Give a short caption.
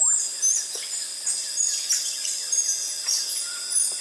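Rainforest insects holding a steady high-pitched drone.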